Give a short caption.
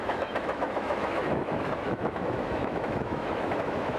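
A freight train of double-stack container well cars passing close by at speed: a loud, steady rumble of steel wheels on the rails, with quick clicking and clatter as the wheels run over the track.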